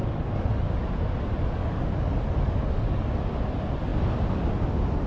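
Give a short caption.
Steady roar of Niagara Falls' falling water, with wind rumbling on the microphone.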